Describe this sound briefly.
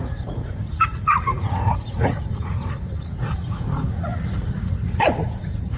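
Dogs barking and yipping: about half a dozen short, sharp barks.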